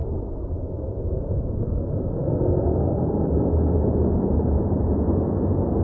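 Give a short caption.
Slowed-down audio of a Losi Tenacity RC truck driving off a dirt pile and backflipping: a deep, muffled rumble of its motor and tyres on dirt, lowered in pitch by the slow motion.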